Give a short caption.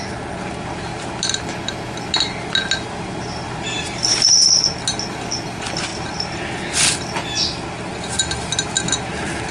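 A sun conure's beak clinking and tapping against a glass of iced tea and the lemon slice in it, in scattered light clicks, with a few short high-pitched tones.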